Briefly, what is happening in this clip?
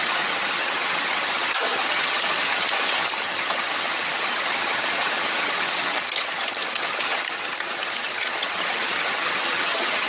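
Steady hiss of rain falling, with scattered sharp ticks and clicks.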